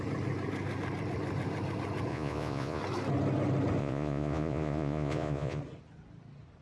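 Motorized meat grinder running steadily while grinding a whole orange into pulp. It gets louder about three seconds in, then drops off sharply near the end.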